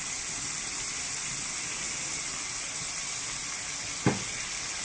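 Sambal and chopped chai po (preserved radish) frying in oil in a pan: a steady sizzle. One sharp knock about four seconds in.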